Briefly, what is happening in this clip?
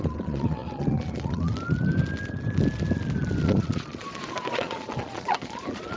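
A distant emergency-vehicle siren on a slow wail: its pitch sweeps quickly up.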